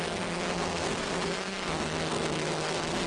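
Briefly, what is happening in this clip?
Small electric multicopter's motors and propellers running in flight, a steady hum whose pitch wanders up and down with throttle, with a few quick dips in pitch, over a constant hiss.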